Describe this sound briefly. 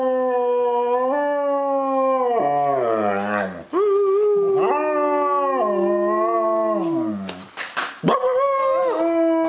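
German Shepherd howling.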